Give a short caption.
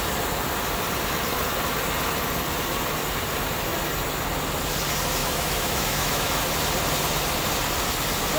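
Steady, even machine noise from an automatic quilting and bedding production line running.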